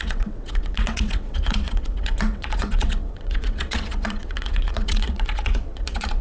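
Typing on a computer keyboard: a run of irregular key clicks as a short arithmetic expression is keyed in.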